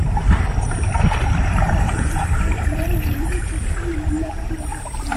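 River water trickling and gurgling, over a low uneven rumble. A faint wavering tone comes in about halfway through.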